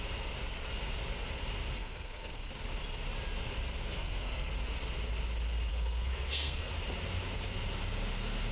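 Volvo B10TL double-decker bus with its Volvo D10A285 diesel engine, a steady low rumble as the bus slows and halts at a stop. Thin high squeals in the first half, typical of brakes, and a short hiss about six and a half seconds in.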